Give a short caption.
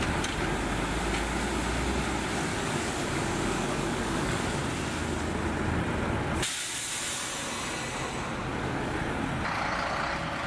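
Heavy truck diesel engines running.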